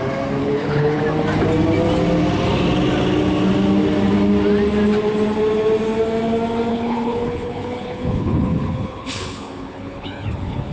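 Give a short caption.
Electric multiple unit local train pulling out of a station: its traction motors whine in several tones that rise steadily in pitch as it accelerates, over the rumble of the wheels on the rails.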